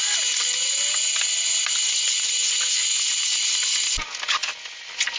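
A steady high hiss for about four seconds that starts and stops abruptly, followed by short, light scraping strokes of a glue spreader on plywood.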